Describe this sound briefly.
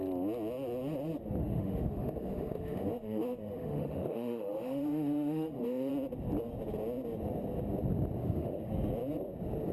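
Motocross dirt bike engine being ridden hard, its pitch climbing and dropping again and again as the throttle is worked through corners and gear changes. It is heard close up from the rider's helmet, with a rough rumble of wind on the microphone underneath.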